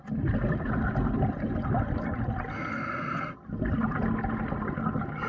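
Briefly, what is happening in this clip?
A diver breathing underwater.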